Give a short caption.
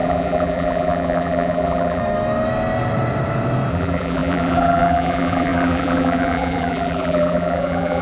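Radio-controlled model aircraft's motor whining in flight.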